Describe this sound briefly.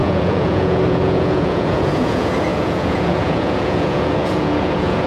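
Inside a moving city bus: steady engine and road noise.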